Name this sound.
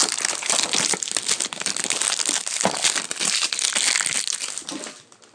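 plastic wrap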